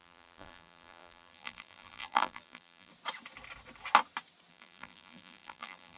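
Handling a fleece tote bag and pressing its lining with a small handheld iron: scattered soft taps, rustles and clicks of fabric and the iron on the table, loudest about two and four seconds in.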